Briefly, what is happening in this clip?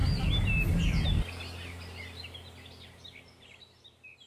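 Small birds chirping and singing over a loud, low steady hum.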